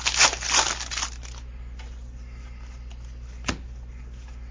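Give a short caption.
Basketball trading cards handled and slid against one another, papery rustling and scraping in quick strokes.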